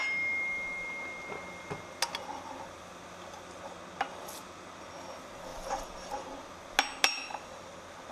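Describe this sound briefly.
Fly press forging hot steel.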